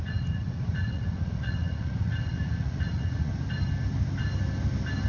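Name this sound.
train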